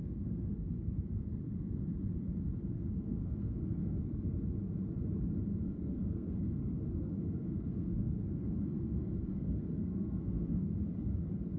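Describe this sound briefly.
Cabin sound of a Boeing 737 landing.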